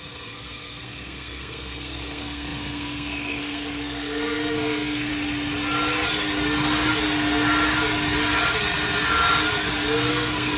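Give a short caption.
Self-serve car wash vacuum sucking through its long hose as the nozzle is worked over a sleeper-cab mattress.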